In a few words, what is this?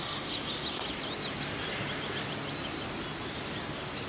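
golf putt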